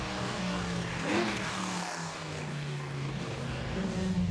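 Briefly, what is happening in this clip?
V8 stock car driving close past, its engine running steadily at low revs.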